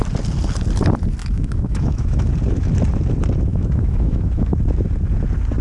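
Wind buffeting a helmet-mounted camera microphone, over the rattle and knocks of mountain bike tyres rolling over loose stones, with the knocks thickest in the first couple of seconds.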